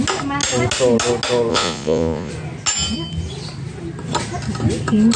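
Hammer blows on a steel punch set against the rusted impeller of an irrigation water pump (Alkon-type), knocking it to free it from its shaft: a run of sharp metal-on-metal clanks, quick at first, then a pause, then more strikes near the end.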